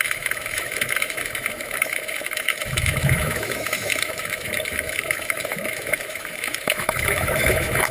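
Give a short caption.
Scuba diver's regulator breathing heard underwater through the camera housing.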